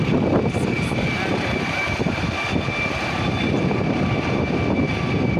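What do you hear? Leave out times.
Air ambulance helicopter flying low overhead and coming in to land: a steady high turbine whine over the loud beat and rush of the rotor.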